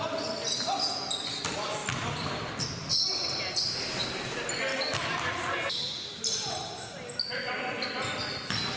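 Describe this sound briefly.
A basketball bouncing on a hardwood gym floor during play, amid players' voices and calls echoing in a large hall.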